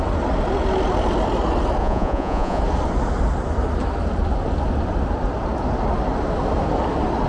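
Steady city traffic noise: the even, continuous rumble of passing road vehicles on a street.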